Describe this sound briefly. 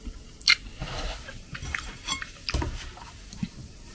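A person chewing food quietly, with soft mouth sounds and a few short, light clicks scattered through.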